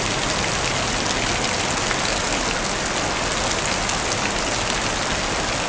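Fast river water rushing over rapids: a steady hiss of white water with fine splashing throughout.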